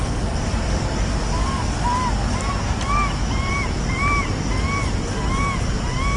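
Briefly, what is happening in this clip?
An animal calling.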